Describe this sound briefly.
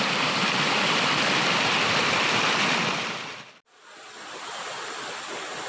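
Shallow stream rushing over rocks in a steady, even rush of water.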